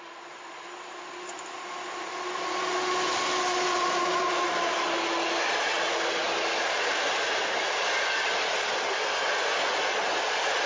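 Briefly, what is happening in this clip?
EP09 electric locomotive hauling a passenger train approaching and passing over a bridge, with a steady whine from the locomotive.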